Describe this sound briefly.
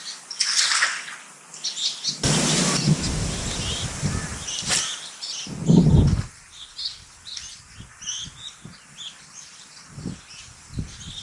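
Many small birds chirping and calling in the riverside trees. Three spells of rushing noise come and go.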